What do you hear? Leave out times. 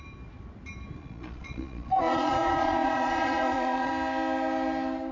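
Diesel locomotive's air horn sounding a chord for a road grade crossing: one short blast.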